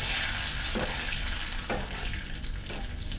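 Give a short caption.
Curry leaves sizzling loudly as they hit hot oil in a small tempering pan with mustard seeds and dried red chillies. This is the tempering (kadugu varuthathu) for a kichadi.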